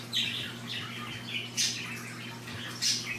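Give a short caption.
Scarlet macaw giving short, sharp squawks and chirps at irregular intervals.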